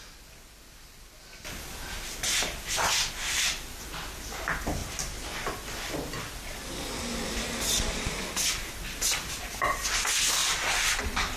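Two cats scuffling at play on a hard floor: paws and claws scrabbling and skidding, with knocks and rubbing, starting about one and a half seconds in and going on irregularly.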